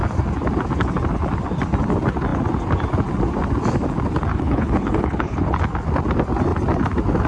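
Wind buffeting the microphone through an open car window while driving, a steady rumble with the car's road noise underneath.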